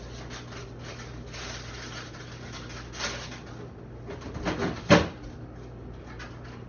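Refrigerator door being opened and shut while someone rummages inside: soft handling sounds over a steady low hum, a soft knock about three seconds in and a sharp, louder knock about five seconds in.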